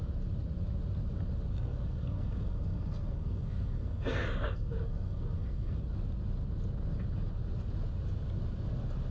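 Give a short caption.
A DC-3's radial engine running steadily after start-up, heard inside the cabin as a loud, even low rumble with its propeller turning.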